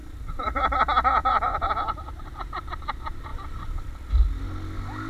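AKT TTR 125's small single-cylinder engine running under a steady low rumble of road and wind noise while riding on wet streets. About half a second in, a brief, high-pitched wavering sound rises over it for a second or so.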